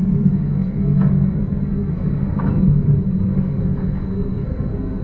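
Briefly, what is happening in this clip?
Stadler RABe 515 electric multiple unit running, heard from the driver's cab: a steady rumble of wheels on rail.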